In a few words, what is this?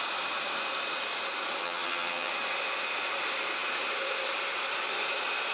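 hair dryer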